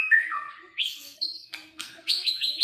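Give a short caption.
White-rumped shama (murai batu) singing a long run of varied, fast whistled and chattering phrases, broken by short pauses.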